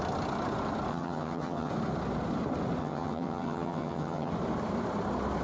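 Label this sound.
diesel multiple unit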